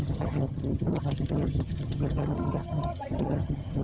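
Mountain bike rolling fast over a rough lane: wind buffeting the handlebar-mounted action camera's microphone over a steady rumble from the tyres, with frequent rattling clicks as the bike bounces over the surface.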